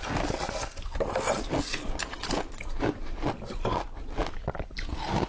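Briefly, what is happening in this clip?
Crunching and chewing of crushed ice slush with pomegranate seeds, with a metal spoon scraping through the ice in a glass bowl. A dense, continuous run of crisp crunches.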